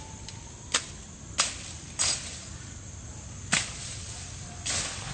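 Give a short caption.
Undergrowth being cleared by hand: about half a dozen sharp swishing strokes through leaves and stems at irregular intervals, the ground being cleaned off beneath a hornet nest.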